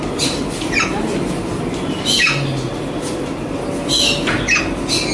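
Parrots squawking: a handful of short, shrill calls that sweep down in pitch, the loudest about two seconds in, over a steady low hum.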